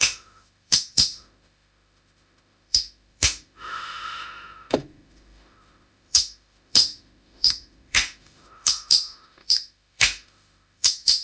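Two spring-backed Jack Wolf Cyborg folding knives snapping their blades open and shut: a string of about twenty sharp clicks at uneven spacing, with a short pause and a soft rustle of handling about three and a half seconds in. The owner judges one slightly stiffer than the other, its action still needing to break in.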